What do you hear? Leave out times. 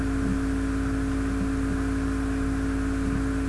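A steady electrical-style hum holding one low tone, with fainter steady tones and hiss beneath it.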